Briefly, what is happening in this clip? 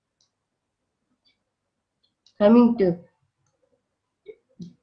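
Two brief phrases of a woman's voice separated by silence.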